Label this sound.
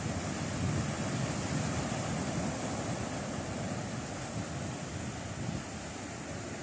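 sea waves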